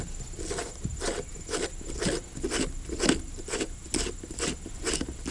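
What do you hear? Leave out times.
A screwdriver working the main jet out of a small-engine carburetor.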